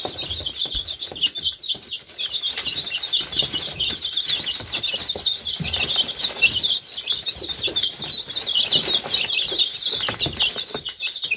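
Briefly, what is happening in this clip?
A flock of four-week-old chicks peeping constantly in high, overlapping chirps.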